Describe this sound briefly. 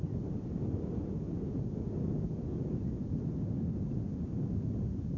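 Wind buffeting an outdoor camcorder microphone: a steady low rumble that swells and eases.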